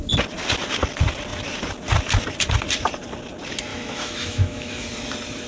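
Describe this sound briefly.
Clothes being pushed by hand into the drum of a front-loading washing machine.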